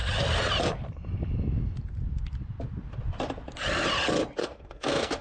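Cordless impact driver running in short bursts, driving self-tapping screws through aluminum trim coil into the gutter: one burst about half a second in, then two shorter ones near the end.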